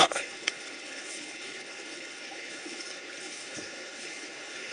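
A single short spoken word at the very start, followed by a sharp click, then steady faint background noise with nothing else standing out.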